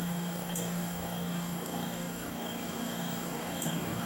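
Steady low hum of room noise with a thin high whine above it, and a few faint soft ticks.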